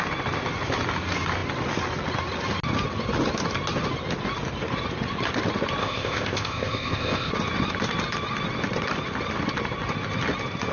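Children's ride-on toy motorbike driving along a pavement: a steady motor whine over the rattle and clicking of its wheels.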